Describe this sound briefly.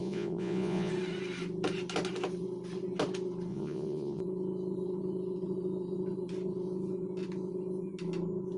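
A steady low hum under light knocks and clicks as a laminated plywood panel is handled and fitted against a cabinet frame.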